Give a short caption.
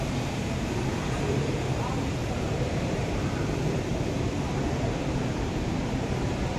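Indoor shopping-centre ambience: a steady hum of ventilation with faint, indistinct voices.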